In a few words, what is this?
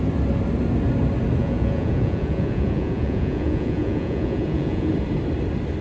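train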